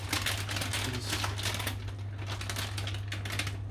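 Plastic packaging crinkling and crackling as a pack of sausages in a plastic bag is handled, a quick irregular run of small crackles, over a low steady hum.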